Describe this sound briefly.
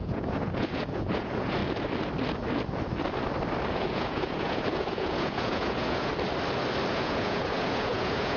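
Wind buffeting the microphone of a camera mounted on an Opel Speedster at track speed, over the car's engine and tyre noise.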